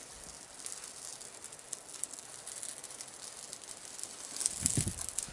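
Small kindling catching fire and crackling, the fine snaps growing busier as the flame takes hold, with a brief louder low thump near the end.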